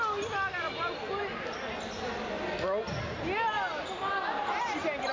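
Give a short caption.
Basketball game sound in a large gymnasium: a ball bouncing on the hardwood court, mixed with many voices of players and spectators that do not form clear words.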